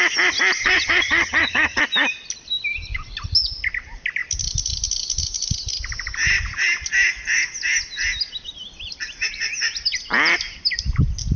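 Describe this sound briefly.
A hen duck quacking in long runs of rapid, evenly spaced calls, four runs in all.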